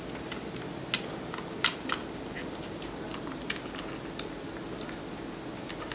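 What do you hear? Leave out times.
Himalayan kitten suckling milk from a feeding bottle.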